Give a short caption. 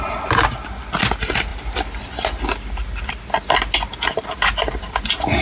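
Nail polish bottles and packaging being handled: a series of sharp clicks and taps.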